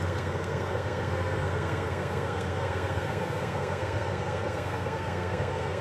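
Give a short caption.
River cruise ship's engines droning steadily as it passes close by, the low hum slowly growing louder as the bow draws nearer.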